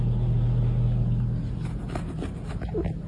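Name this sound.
hum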